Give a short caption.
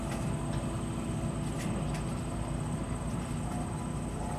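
The diesel engine of a 1948 GE 25-ton locomotive running steadily with a low drone as the locomotive moves slowly away along the track.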